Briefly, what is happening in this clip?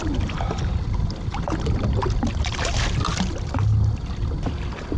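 Waves lapping against the hull of a drifting jet ski, with wind rumbling on the microphone and scattered clicks and knocks from fishing gear being handled.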